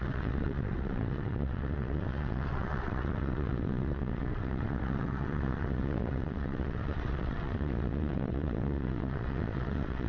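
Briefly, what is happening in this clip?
Kugoo G-Booster electric scooter riding along a road, heard from a camera mounted by its wheel: steady wind noise on the microphone mixed with the rumble of the tyre on asphalt.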